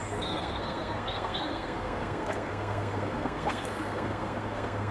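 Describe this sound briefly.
Steady rush of river water flowing over stones.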